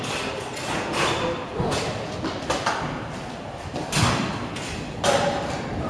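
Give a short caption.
Kick scooter wheels rolling and clattering on skatepark ramps, with repeated knocks and thumps echoing around a large hall.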